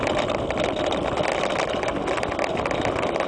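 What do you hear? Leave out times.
Wind rushing over a handlebar-mounted camera's microphone, mixed with the steady rattle and clatter of a mountain bike's frame, suspension fork and tyres bouncing over a dirt trail at speed.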